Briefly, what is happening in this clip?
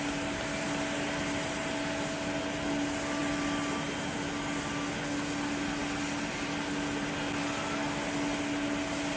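Jet airliner engines running at taxi power, a Boeing 747-8 with four GEnx turbofans: a steady hum with a constant low tone over a wash of hiss.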